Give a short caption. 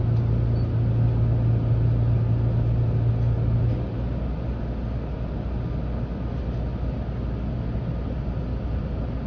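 Resort Shirakami HB-E300 series hybrid diesel train running, heard from inside the car: a steady low hum over the running rumble.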